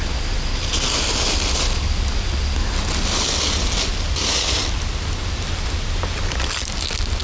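Black plastic bag rustling and crinkling as it is handled, in three short bursts, followed by a few light clicks and taps.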